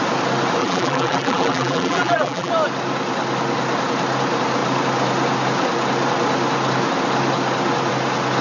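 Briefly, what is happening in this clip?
Large turbocharged inboard marine diesel engine starting up.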